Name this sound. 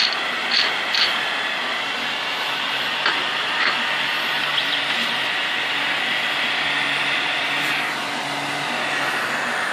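3D printer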